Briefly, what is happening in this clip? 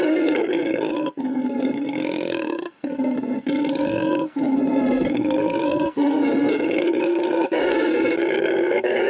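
Black howler monkey howling.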